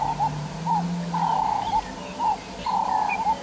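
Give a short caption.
Wild animal call.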